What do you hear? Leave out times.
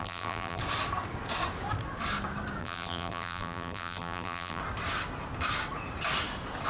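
Crows cawing repeatedly, in harsh clusters.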